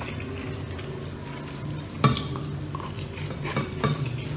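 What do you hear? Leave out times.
Bamboo barbecue skewers clattering and clicking against a metal plate.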